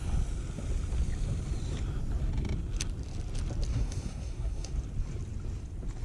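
Wind rumbling steadily on the microphone, with scattered light clicks as a baitcasting rod and reel is cast and the lure reeled in; the sharpest click comes about two and a half seconds in.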